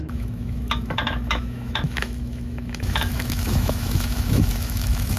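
Fried rice sizzling in a nonstick pot on a portable gas stove, with a few short scrapes and clicks in the first half; the sizzle swells from about two and a half seconds in and stays loud.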